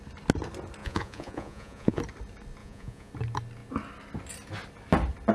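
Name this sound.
locomotive cab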